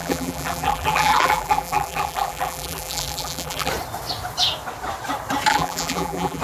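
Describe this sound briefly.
Domestic hens clucking.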